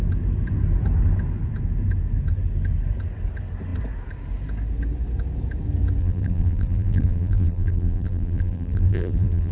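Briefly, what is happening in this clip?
Road and engine rumble heard inside a moving car's cabin: a steady low rumble that swells and eases as the car drives.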